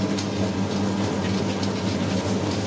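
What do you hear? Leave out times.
Electric naswar-making machine running: a steady motor hum with a continuous mechanical rattle as it works the tobacco paste in its drum.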